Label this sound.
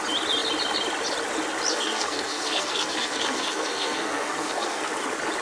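bird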